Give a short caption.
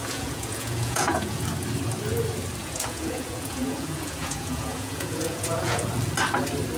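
Chopped onions and green chillies frying on an iron tawa, stirred with a metal spatula: bouts of sharp scraping and clicking of the spatula on the pan, with quieter pauses between, over a faint steady sizzle.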